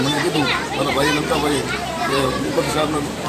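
A man speaking at an interview: only speech is heard.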